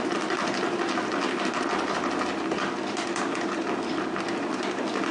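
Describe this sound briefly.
Shaving brush working lather: a dense run of soft crackling clicks over a steady low hum.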